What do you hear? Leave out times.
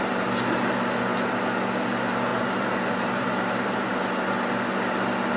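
Steady faint hiss with a faint hum from a running high-frequency solid-state Tesla coil setup, its flame-like arc burning continuously, with a few faint ticks.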